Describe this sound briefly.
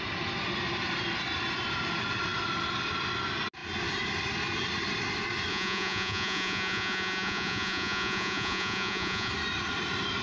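Coal train of hopper wagons behind an electric locomotive rolling past.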